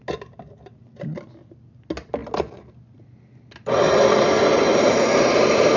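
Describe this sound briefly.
Cuisinart CBM-18 conical burr grinder grinding coffee beans at its finest setting.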